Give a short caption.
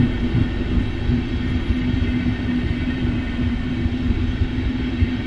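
DB Class 110 electric locomotive hauling a regional passenger train past at close range.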